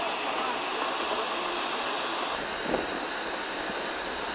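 Steam hissing steadily from a standing LMS Class 5 (Black Five) steam locomotive, with one light knock about three seconds in.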